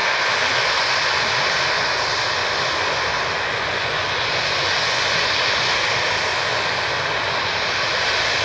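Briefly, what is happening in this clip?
Boeing 737-800's CFM56-7B turbofan engines running at taxi thrust.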